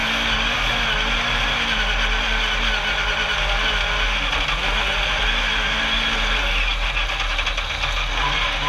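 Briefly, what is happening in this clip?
Engine of a single-seat Class 10 off-road race buggy heard from onboard, revving up and down repeatedly as it is driven hard over sand tracks, under a continuous rush of noise.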